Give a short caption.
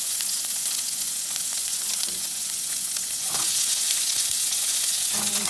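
Chopped onion frying in very hot oil with whole spices: a steady sizzle, with the scrape and tap of a wooden spatula stirring through it.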